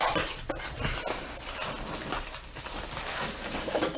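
A cardboard trading-card blaster box handled and opened by hand: a quick cluster of taps and scrapes at the start, light rustling of cardboard, then a few more clicks near the end as the box flap is pulled open.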